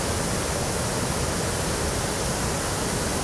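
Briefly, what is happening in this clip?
Small forest waterfall and rocky stream cascade rushing loudly and steadily.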